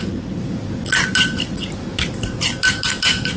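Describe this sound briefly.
White plastic fork stirring a thick paste of chickpea flour and rose water in a ceramic bowl: irregular light clicks and scrapes of the fork against the bowl, coming in quick runs.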